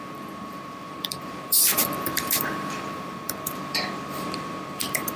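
Computer keyboard typing and mouse clicks: a scattering of short sharp taps, the loudest cluster about one and a half seconds in, a few more near the end, over a faint steady high-pitched hum.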